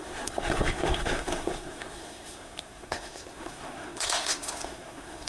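Plastic bottle of chalk acrylic paint being handled and its flip-top cap snapped open: soft rustling and small clicks, then a few sharper clicks, one about two and a half seconds in and one near the end.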